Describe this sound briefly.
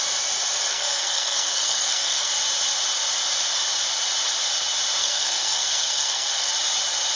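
Sawmill band saw running with a loud, steady noise.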